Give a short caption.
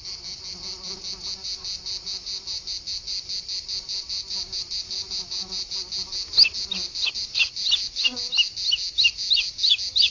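Steady, finely pulsing chirring of insects.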